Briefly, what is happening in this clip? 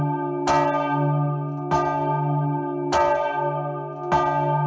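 Large swinging church bell, the bell named Maria, rung by hand with a rope, heard from right beside it in the belfry.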